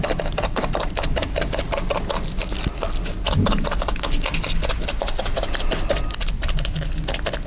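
Small metal consolidation roller rolled back and forth over resin-wet chopped strand mat in a fibreglass mould, clicking rapidly and steadily as it works trapped air out of the laminate.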